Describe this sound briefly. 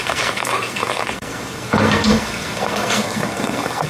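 Oven door and metal oven rack clattering as a baking tin is handled in the oven.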